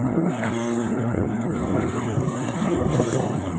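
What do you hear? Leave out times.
A boat engine running steadily at an even pitch, with wind noise on the microphone.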